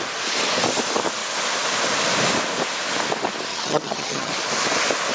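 Lake Superior waves breaking continuously on a rocky, pebbly shore, with wind buffeting the microphone.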